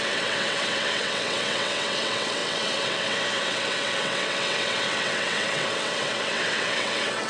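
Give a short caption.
Heat gun blowing steadily, shrinking heat-shrink tubing on a headphone cable.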